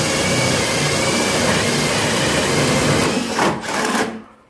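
Parkside PBSA 12 D3 12-volt cordless drill boring into a wooden beam with a spade bit, its motor whining steadily under load. Near the end the sound falters and the drill stops just after four seconds in.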